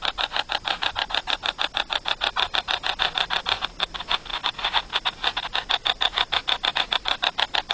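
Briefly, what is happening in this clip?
Spirit box app on a smartphone sweeping, a rapid, regular chopping of static played through the phone's speaker.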